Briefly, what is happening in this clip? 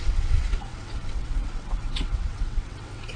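Eating sounds from a mouthful of shrimp scampi with ramen noodles being chewed, with scattered small clicks and ticks over a low steady hum.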